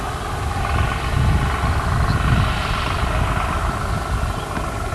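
Four-wheel-drive tractor's diesel engine running steadily as the tractor climbs across a steep grassy slope, a low rumble that rises and falls a little.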